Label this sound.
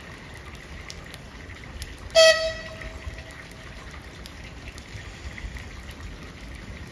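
train horn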